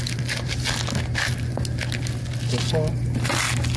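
Scattered clicks and crackles over a steady low hum, with a short vocal sound about three seconds in.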